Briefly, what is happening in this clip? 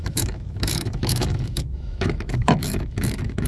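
Ratchet wrench with a 10 mm socket clicking in quick runs while backing out the bolts of a car door's window regulator motor, with a few short pauses between runs.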